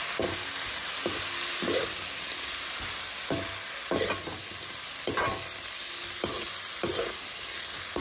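Prawns sizzling in a hot metal wok while a metal ladle stirs and tosses them: scrapes and knocks of the ladle on the pan come every half second to second over a steady frying hiss, loudest about five seconds in.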